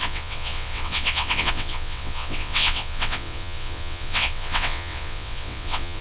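Computer keyboard keys clicking as a terminal command is typed, in short irregular bursts of keystrokes with pauses between. A steady low hum runs underneath.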